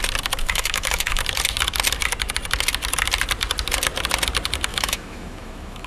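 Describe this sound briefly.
Typing on a Mistel Barocco MD600 split mechanical keyboard with Cherry MX Brown switches and thick PBT keycaps. The tactile switches have no audible click.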